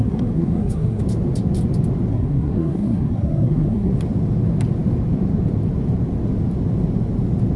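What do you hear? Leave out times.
Steady low rumble of airliner cabin noise, jet engines and rushing airflow heard inside the cabin on the approach to landing.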